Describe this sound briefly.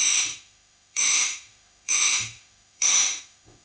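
Table knife slicing a ripe banana into rounds on a ceramic plate.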